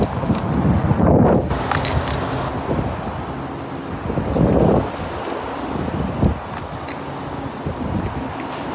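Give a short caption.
Wind buffeting a ride-mounted camera's microphone aboard a Slingshot reverse-bungee capsule.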